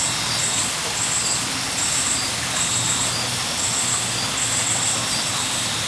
Costa Rica 4 - Waterfall Stream Insects
ambiance, costa-rica, summer, central-america, stream, field-recording, waterfall, insects, nature